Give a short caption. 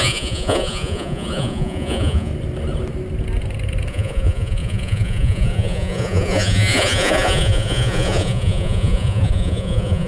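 Traxxas radio-controlled trucks driving laps past the camera: about five passes, each a high motor whine that swells and fades, over a steady low rumble.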